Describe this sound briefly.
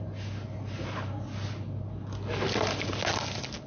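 Dry, dusty sand-cement powder being crumbled and rubbed by hand in a steel basin: a run of short gritty rubs and scrapes.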